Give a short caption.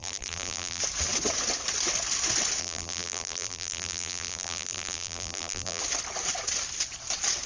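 A dog splashing and wading in a garden pond, water sloshing and spattering in quick irregular bursts.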